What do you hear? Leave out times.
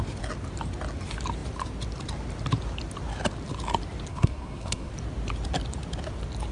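A corgi chewing on a chew stick: irregular soft crunches and clicks of teeth, with a few louder bites scattered through.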